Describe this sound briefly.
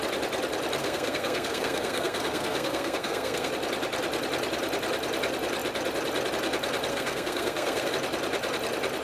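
Janome MC9400 computerized sewing machine running steadily at speed, stitching a decorative stitch through fabric and stabilizer with its walking foot fitted; a fast, even mechanical chatter.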